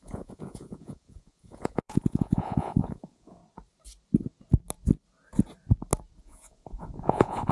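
Irregular crackling, knocking and rustling close to the microphone, with low thumps, as of someone moving through forest undergrowth and handling things.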